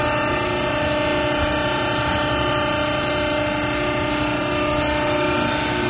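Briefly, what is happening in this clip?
Hydraulic power unit of a vertical used-clothing baler running with a steady machine hum.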